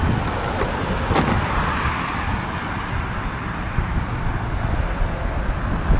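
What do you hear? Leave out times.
Ride noise from a Teverun Fighter 11 electric scooter under way: a steady rush of tyre and road noise.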